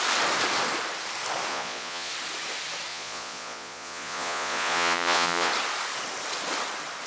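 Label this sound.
sea waves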